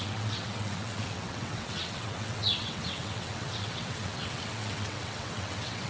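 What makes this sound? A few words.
rain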